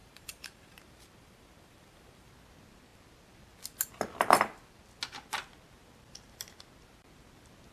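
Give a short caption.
Scattered clicks and light knocks of a wooden toy car with rubber wheels on axle pins being handled, fitted and set down in a plastic tray.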